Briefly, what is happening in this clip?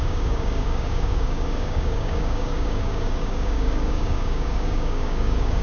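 Steady low background hum.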